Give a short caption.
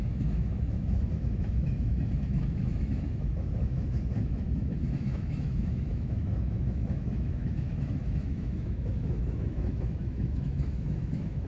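Freight train cars rolling past, a steady rumble of steel wheels on the rails.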